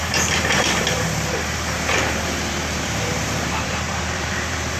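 Sumitomo hydraulic excavator's diesel engine running steadily while its bucket digs into wet soil, with a cluster of knocks and scrapes about half a second to a second in and another knock around two seconds in.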